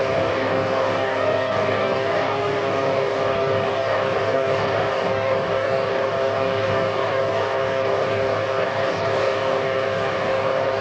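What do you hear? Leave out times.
Hitachi Kiesel KMC520 high-reach demolition excavator's diesel engine and hydraulics running steadily under load.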